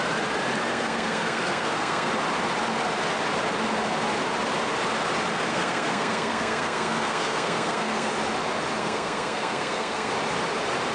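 MTR metro train running through a station platform without stopping: a loud, steady rush of wheel and running noise. Over it a whine glides up and down in pitch about twice.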